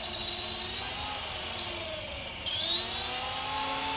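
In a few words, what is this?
RC helicopter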